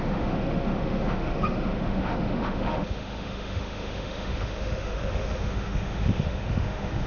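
Toyota Hilux ute driving slowly over a grassy farm track, its engine running with a steady low rumble. The sound changes abruptly about two and a half seconds in, and a few dull knocks come near the end.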